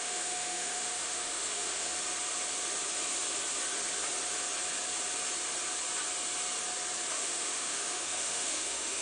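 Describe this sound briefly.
Handheld hair dryer running steadily during a blow-dry: a constant rush of air over a thin steady motor whine.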